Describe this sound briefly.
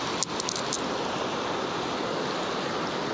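Steady rush of fast river water tumbling over riffles and rocks, with now and then a faint click.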